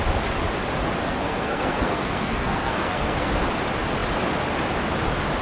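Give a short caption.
Steady wash of sea waves breaking on a beach, mixed with wind.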